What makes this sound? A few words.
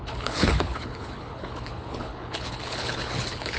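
plastic wrapping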